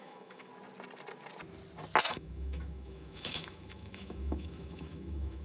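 Handling noise while a steel crimp press part is wrapped in painter's tape: one sharp sound about one and a half seconds in, a shorter double one a second later and a small one after that, over a faint low hum.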